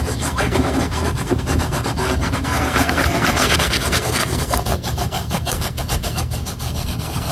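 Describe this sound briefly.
A folded cloth pad held in tweezers rubbing back and forth over smooth leather: a scratchy swishing in rapid repeated strokes that swells and eases.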